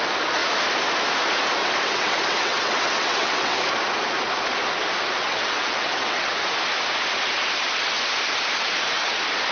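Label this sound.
firecrackers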